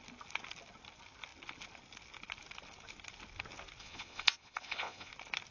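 Underwater coral-reef ambience: a faint, irregular crackle of scattered short clicks, with one sharper click about four and a half seconds in.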